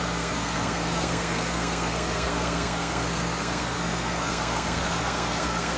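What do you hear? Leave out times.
Tamco S7000 tracked combine harvester running steadily with its engine and machinery going as it harvests corn.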